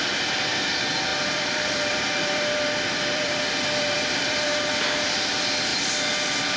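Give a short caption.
Woodmaster WM-5x2CNC mortising machine and its workshop dust extraction running steadily: a loud, dense rushing machine noise with a few faint steady whining tones over it.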